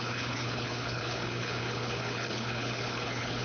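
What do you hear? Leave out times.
A steady low machine hum with an even rushing hiss over it, unchanging throughout.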